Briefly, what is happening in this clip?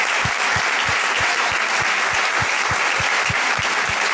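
Long, steady applause from a hall full of people, with individual claps standing out.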